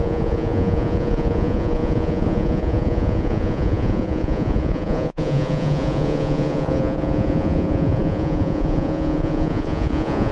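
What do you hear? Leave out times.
Motorcycle engine running at a steady cruise under a rush of wind.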